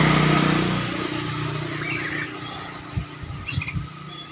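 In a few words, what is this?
songbird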